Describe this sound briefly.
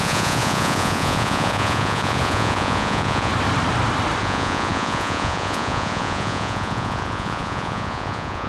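City street traffic.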